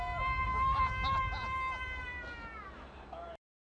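A man's long, high-pitched scream, held steady for about three seconds over a low rumble and then falling away, until it cuts off suddenly shortly before the end.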